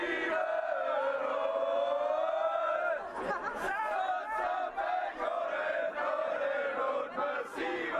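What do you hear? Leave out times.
A crowd of many voices singing and shouting together.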